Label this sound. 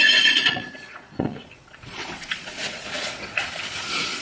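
fork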